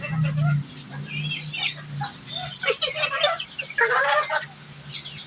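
Bantam chickens clucking, several birds giving short, scattered calls. A steady low hum runs underneath, loudest in the first two seconds.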